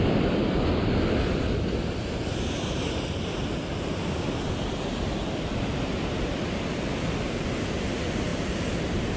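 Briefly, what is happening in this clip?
Heavy surf breaking and washing over a rock ledge, with wind buffeting the microphone.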